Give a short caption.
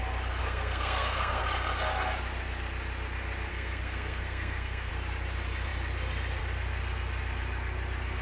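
Narrowboat's diesel engine running steadily at low revs inside a brick canal tunnel, a continuous low hum.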